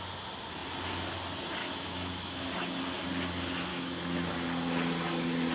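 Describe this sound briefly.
Carniolan honeybees buzzing around an open hive.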